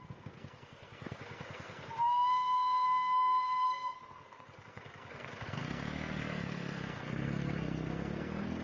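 Darjeeling Himalayan Railway steam locomotive's whistle sounding one steady, high blast of about two seconds, starting about two seconds in. In the second half a motor vehicle's engine runs, its pitch rising and falling.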